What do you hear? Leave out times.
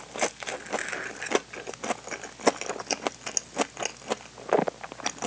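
Mouth sounds of someone eating a deep-fried, breaded hanpen fish cake with cheese: crunchy bites into the fried coating.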